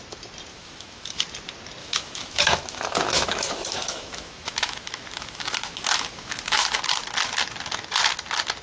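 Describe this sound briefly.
Plastic twisty puzzles (a Pyraminx and Rubik's-type speedcubes) being turned fast: rapid clicking and clacking of the layers in dense flurries, with a couple of short lulls.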